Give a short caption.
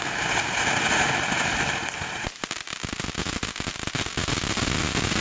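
Cuckoo ground fountain firework burning.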